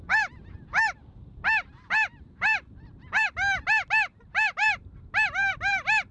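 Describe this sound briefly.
Snow goose calls.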